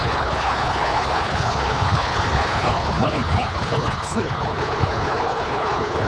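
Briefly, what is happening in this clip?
Sounds of a basketball game in a packed arena. A loud, steady roar from the home crowd is the main sound.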